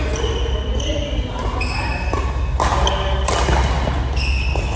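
Short high squeaks and several sharp thuds over a steady low rumble, with voices faintly in the background.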